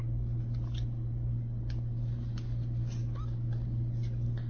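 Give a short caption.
Football trading cards being handled and slid through by hand.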